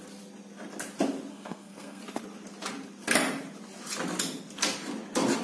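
Wiring being handled and pushed into the plastic control-panel housing of a washing machine: scattered scrapes, rustles and light plastic knocks, louder near the end, over a faint steady hum.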